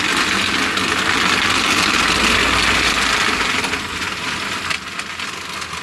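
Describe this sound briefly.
Model railway trains running along the track: a steady rolling rattle of small wheels on rail.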